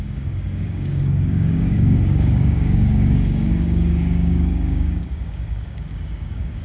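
A low engine-like rumble swells over a couple of seconds, holds, then drops off suddenly about five seconds in.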